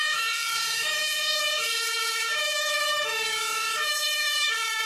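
Two-tone sirens (German Martinshorn) of a convoy of fire engines, alternating between a high and a low note, several sounding at once and out of step.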